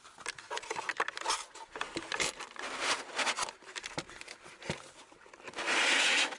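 Plastic milk jugs handled and pulled out of a spray-foam insulated housing: irregular knocks and clicks, scraping and plastic crinkling, with a longer scraping rush about five and a half seconds in.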